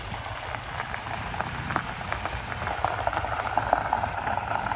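Tyres of a slowly passing SUV crackling over a gravel road: many small sharp pops over a low steady rumble.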